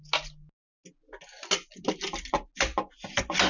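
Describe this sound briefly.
Handling noise from restoration work: a dense run of sharp clicks and rustling, scraping sounds.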